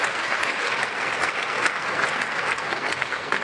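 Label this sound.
applause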